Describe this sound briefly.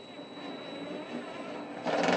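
Cordless drill driving a half-inch self-piercing screw into an aluminum gutter end cap.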